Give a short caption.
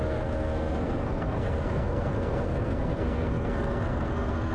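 Boat's outboard motor running under way.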